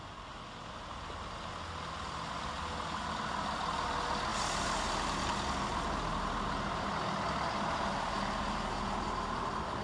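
Class 168 diesel multiple unit arriving at a station platform, its diesel engines and wheels on the rails growing louder as it draws alongside and runs past close by. There is a short hiss about four and a half seconds in, and the train begins to fade near the end.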